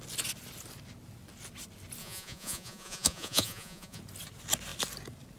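Baseball cards being thumbed through by hand, quiet rustling and sliding of card stock with a few brief sharp flicks of card edges.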